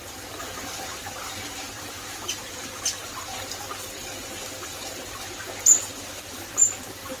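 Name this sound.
finch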